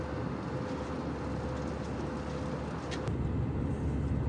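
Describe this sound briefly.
Airliner cabin noise in flight: a steady low roar of engines and rushing air.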